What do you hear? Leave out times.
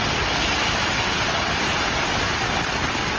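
A long string of firecrackers going off in a rapid, continuous crackle.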